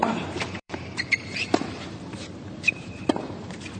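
Tennis rally sounds on a hard court: a sharp racket strike with a short grunt just in, then sneakers squeaking against the court and a few more sharp ball hits or bounces.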